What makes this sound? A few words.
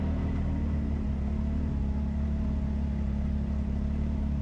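UTV engine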